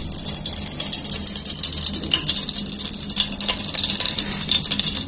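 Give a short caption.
Whole spices (cinnamon sticks, cardamom pods, bay leaves) sizzling in hot oil in an aluminium pot.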